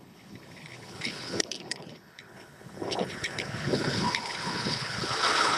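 Bicycle rolling along a dirt road, with tyre noise on the grit and wind on the microphone, plus scattered sharp clicks and rattles. It grows louder about halfway through.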